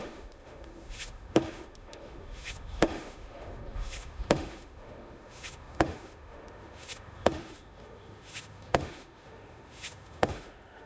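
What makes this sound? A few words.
wood strikes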